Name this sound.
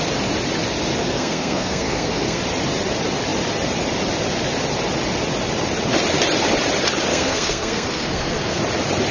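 stream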